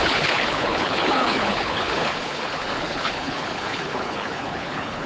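Fast-flowing stream water rushing over rocks, a steady even rush.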